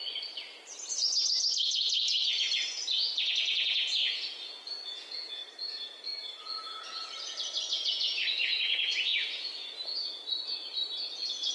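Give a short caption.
Songbirds singing: bursts of fast chirping trills and repeated high notes, one after another, over a faint steady hiss.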